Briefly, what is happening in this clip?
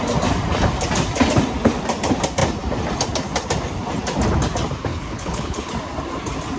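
Mumbai suburban electric local trains running on the tracks, heard from an open doorway of one of them.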